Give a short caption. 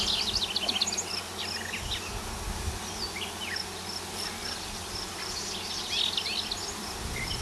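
Honeybee colony humming steadily from an open hive as its frames are worked, audible but not loud, the hum of a colony that is not stirred up to defend its hive. A faint regular high chirping runs over it, with scattered higher chirps and a few low thumps.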